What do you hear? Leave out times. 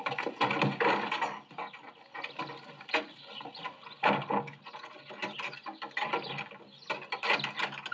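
Irregular clicking, rattling and scattered knocks of wooden and metal objects being handled, heard through a TV speaker.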